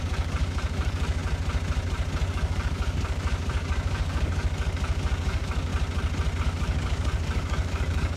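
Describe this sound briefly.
Diesel engines of a backhoe loader and a farm tractor running steadily, a low, even chugging with no change in speed.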